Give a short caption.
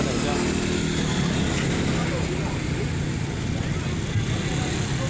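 Street traffic with motor scooters and cars driving past, their engines swelling as they pass, and people's voices close by.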